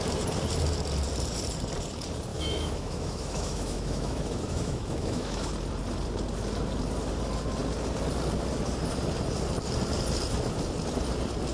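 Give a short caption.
NSU Kettenkrad HK101 half-track motorcycle driving off-road, its Opel Olympia 1.5-litre four-cylinder engine running steadily along with the rattle of its tracks, heard from on board.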